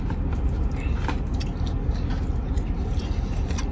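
Low steady rumble inside a vehicle's cab, with faint scattered clicks and crunches of a man chewing breaded fried food.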